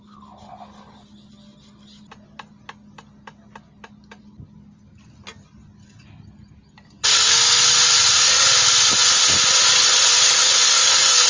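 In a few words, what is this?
angle grinder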